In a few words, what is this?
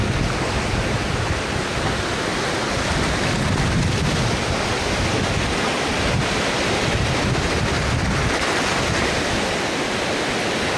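ocean waves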